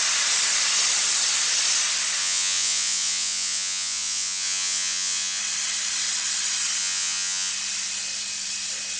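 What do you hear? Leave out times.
Steam locomotive 3265, a 1901 engine, hissing steam loudly and continuously as it readies to depart, the hiss swelling and easing in waves.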